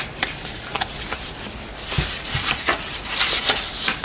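Tarot cards being handled and turned over by hand: scattered light clicks and card snaps, more of them in the second half, with a couple of soft thumps about halfway through.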